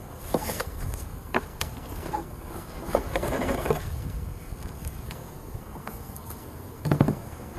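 Honeybees buzzing steadily around a wooden beehive, with several sharp wooden knocks and a scrape as the hive's outer cover is lifted off and set against the side. The loudest knocks come near the end.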